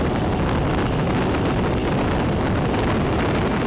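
Speedboat running at speed, its engine noise mixed with heavy wind buffeting the microphone; loud and steady throughout.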